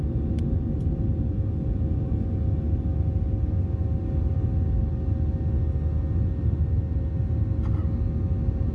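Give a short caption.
Boeing 737's turbofan engines at takeoff thrust, heard from the cabin over the wing through the takeoff roll and lift-off: a steady, loud, deep rumble with a steady fan whine on top.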